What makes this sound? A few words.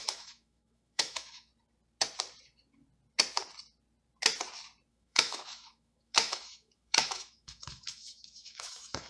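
planner punch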